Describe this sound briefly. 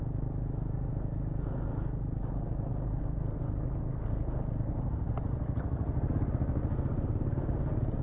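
Motorcycle engine running steadily while being ridden.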